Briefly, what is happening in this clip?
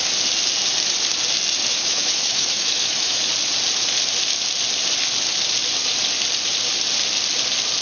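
Heavy rain falling steadily, a dense, even hiss of drops landing on grass and pavement.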